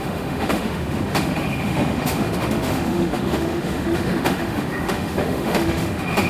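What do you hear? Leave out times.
Long train of empty coal hopper wagons rolling past with a steady rumble and the wheels clicking over rail joints.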